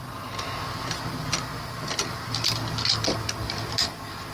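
Two Beyblade spinning tops, Phantom Orion and a rubber-edged L-Drago, whirring against each other in a plastic bowl, with a run of sharp clacks as they collide. The loudest clacks come about two and a half, three and four seconds in. The rubber is taken by the players to be absorbing Phantom Orion's spin.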